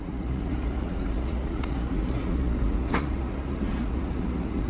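Jeep engine idling with a steady low hum, and a single sharp click about three seconds in.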